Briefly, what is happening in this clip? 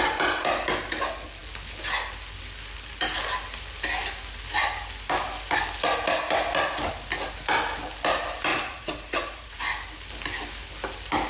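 Fried rice being stirred in a nonstick frying pan.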